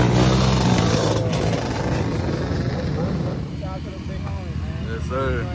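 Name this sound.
ATV engine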